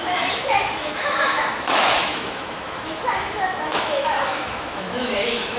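Two sharp slaps of a bare-foot kick striking a handheld paddle kick target, about two seconds apart, the first much the louder. Faint voices in the background.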